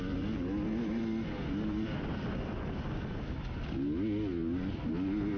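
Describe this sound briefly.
Two-stroke dirt bike engine heard on board while racing, its pitch climbing and dropping over and over as the rider works the throttle and shifts through the gears.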